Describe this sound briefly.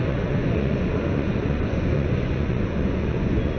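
Steady low rumbling background noise.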